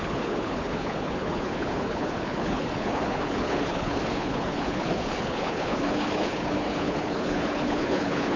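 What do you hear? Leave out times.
Waves and surf washing against the shore, with wind on the microphone.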